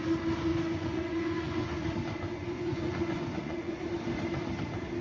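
Sydney Trains OSCAR H-set double-deck electric multiple unit passing close by: a loud, even rush of wheels on rail with a steady hum running through it.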